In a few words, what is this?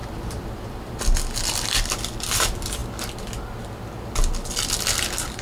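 card pack wrapper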